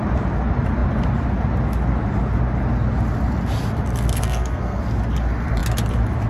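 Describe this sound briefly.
A hard corn taco shell crunching in several short bursts as it is bitten and chewed.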